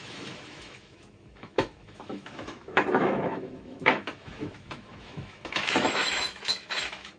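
A few sharp knocks and clunks with rustling as the wooden sofa-bed frame and its parts are handled during assembly.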